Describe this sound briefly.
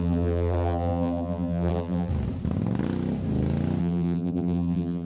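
Quad bike (ATV) engines revving up and down as the machines ride a rough dirt track, the pitch rising and falling over and over.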